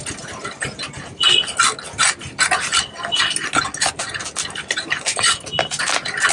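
Chickpeas being roasted in a clay hearth pot, stirred with a flat scoop on a wooden handle: repeated rasping scrapes of the scoop against the pot, with the chickpeas rattling, about one or two strokes a second.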